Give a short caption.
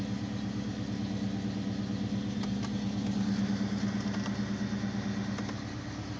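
1989 Ford Mustang LX 5.0's V8 idling steadily while still cold.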